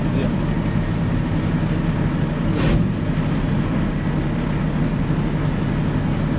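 Steady running of a Peterbilt 379 semi truck's Caterpillar C15 inline-six diesel engine. A short burst of noise comes about two and a half seconds in.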